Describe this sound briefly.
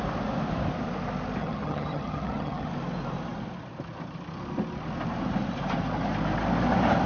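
JCB backhoe loader's diesel engine working under load.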